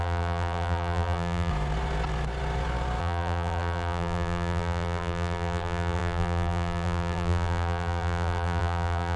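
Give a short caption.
Small gasoline engine of a hydraulic log splitter running steadily as the ram works a log through the splitting wedge, with small shifts in the engine note along the way.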